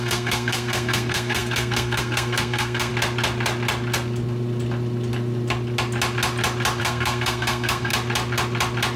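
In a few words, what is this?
power hammer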